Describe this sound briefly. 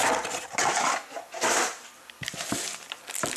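A cardboard trading-card hobby box being opened and its foil card packs handled, with crinkling and rustling.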